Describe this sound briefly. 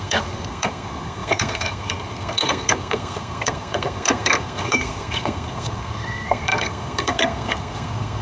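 Hand tools clicking and clinking against metal in a car's engine bay, in irregular single clicks and short clusters.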